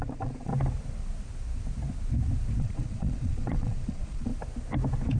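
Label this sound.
kayak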